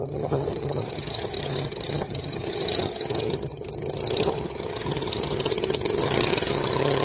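Engine of a Revolver radio-controlled aerobatic model plane running at low throttle as it taxis, growing a little louder over the last few seconds.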